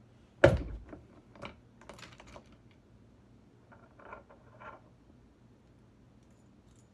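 One-ton hand arbor press forcing the trunnion out of a stock GM rocker arm: a sharp metallic crack about half a second in, then scattered light metal clicks and clinks from the press and parts.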